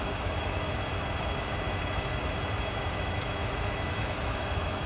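Steady cockpit background noise of a Boeing 737 flight simulator, with the simulated engines still running at idle: an even low hum and hiss with faint steady tones. A single faint tick comes about three and a half seconds in.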